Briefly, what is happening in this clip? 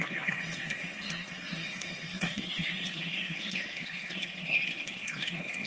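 Small birds singing in repeated trills and chirps, over the crackling and popping of a wood campfire.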